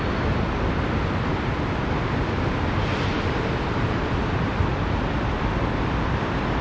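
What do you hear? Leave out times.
Steady rushing noise of heavy rain and running floodwater mixed with road traffic.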